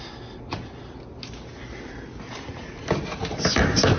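Plastic radiator mounting clips and shroud being handled: a couple of faint clicks, then a cluster of sharper knocks and clatter near the end as the radiator is worked loose.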